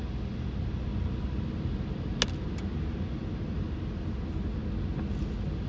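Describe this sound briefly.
Road noise heard inside a car's cabin while driving on a wet freeway: a steady low rumble of tyres and engine.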